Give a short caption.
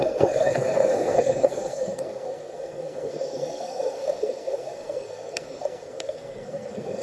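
A scuba diver breathing through a regulator underwater.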